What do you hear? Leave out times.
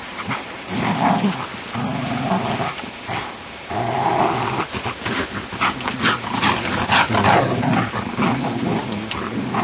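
A Groenendael (black Belgian shepherd) growling in repeated, irregular bursts while tugging against a person in a tug-of-war game: play growling.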